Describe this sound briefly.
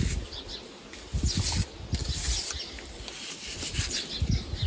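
Crows cawing.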